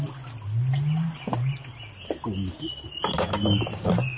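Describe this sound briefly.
Muddy water splashing and sloshing with scattered clicks as hands dig through mud and roots in a shallow swamp pool, over a steady high insect drone.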